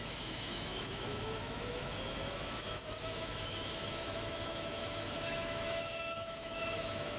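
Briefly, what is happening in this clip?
A dual-spindle CNC PCB drilling and routing machine runs on metal-core PCB panels, with a steady spindle whine over a constant extraction hiss.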